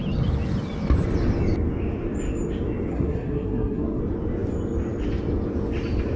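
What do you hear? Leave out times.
Wild birds chirping over a steady low hum.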